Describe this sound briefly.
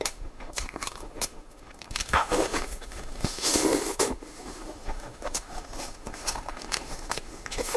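Close-miked wet chewing and lip-smacking of a person eating sauce-glazed bone-in beef ribs, with many short sharp smacks and a few longer squelching bites.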